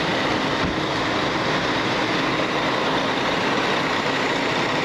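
Bus engine idling steadily: a loud, even rumble with a faint steady whine over it.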